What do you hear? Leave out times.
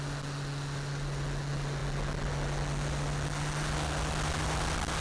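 An RC T-28's E-flite Power 10 electric motor and three-blade propeller humming steadily at one pitch, picked up by a camera on the wing.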